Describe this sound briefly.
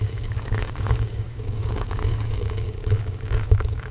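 Small twisted-wire bristle brush rubbed and scratched against a foam-covered microphone, giving a dense crackly scratching with a heavy low rumble.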